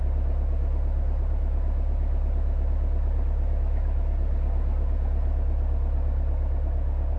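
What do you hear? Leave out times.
Narrowboat's diesel engine running steadily at slow cruising speed, a deep steady sound.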